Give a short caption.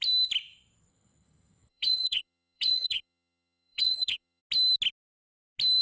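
Male ashy tailorbird calling.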